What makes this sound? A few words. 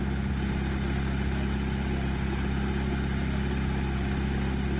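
engine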